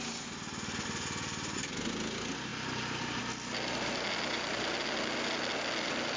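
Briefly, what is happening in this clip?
Woodland Mills HM122 bandsaw mill's small gasoline engine starts and runs steadily.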